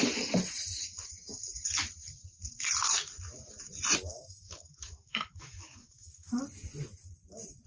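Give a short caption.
Packaging rustling and crinkling in irregular bursts as flat-pack nightstand parts are unwrapped by hand.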